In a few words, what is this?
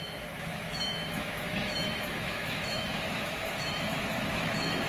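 level crossing bell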